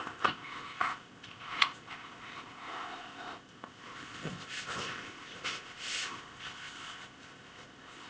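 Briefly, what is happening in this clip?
Handling noises of a disassembled aircraft angle-of-attack indicator and its wires on a paper-covered workbench.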